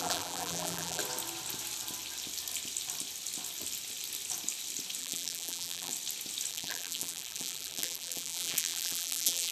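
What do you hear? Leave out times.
Tofu cubes frying in hot oil in a wok: a steady sizzle with scattered pops. There are occasional clicks and scrapes as a spatula turns the pieces.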